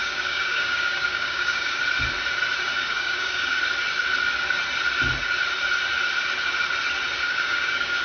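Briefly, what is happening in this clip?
Tap water running steadily into a stainless steel kitchen sink while potatoes are washed under it, with four dull knocks from the sink.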